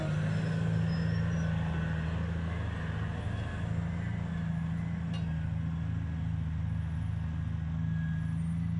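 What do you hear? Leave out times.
Caterpillar 773D off-highway dump truck's large diesel engine running at the tip, with a higher whine that slides up and down in pitch.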